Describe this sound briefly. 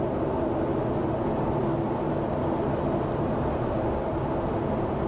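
Cockpit noise of an F-16 fighter jet in flight: a loud, steady rush of jet engine and airflow heard inside the canopy, with a low hum running underneath.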